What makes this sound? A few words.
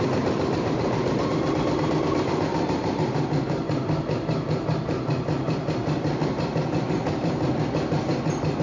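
embroidery machine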